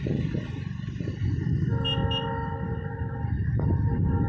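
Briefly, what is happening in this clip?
Road traffic heard from a moving two-wheeler: motorcycle and scooter engines with wind and tyre rumble.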